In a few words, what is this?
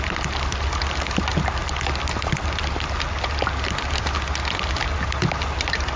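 clicks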